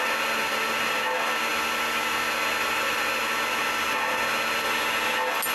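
Lionel O-gauge operating gantry crane's electric hoist motor whirring steadily as its electromagnet hoists a load of old rails, with a sharp click near the end.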